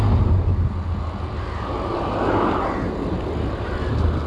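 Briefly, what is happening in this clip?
Wind buffeting a GoPro Hero 7's microphone on a moving bicycle: a loud, steady, gusting rumble.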